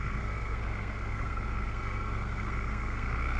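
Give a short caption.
Quadcopter drone's electric motors and propellers humming steadily, heard up close from its onboard camera.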